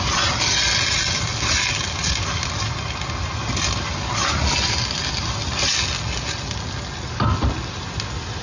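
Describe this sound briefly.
Onion-garlic paste and ginger frying in oil in a pan: a low, steady sizzle. A utensil stirring and scraping the pan gives short knocks now and then.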